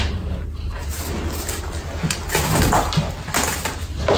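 Puppies scrabbling about on newspaper: a string of short scratchy rustles and scrapes, over a steady low hum.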